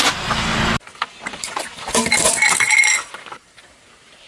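A car tyre rolling over cheese balls on asphalt, crushing them with a dense crunching that cuts off about a second in. Then a run of sharp clinks and cracks with a brief ringing, brittle pieces breaking or being crushed, for about two seconds.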